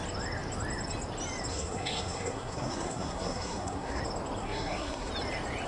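Night ambience: crickets trilling steadily over a low hiss, with a bird giving short rising chirps in a quick run early on and again later.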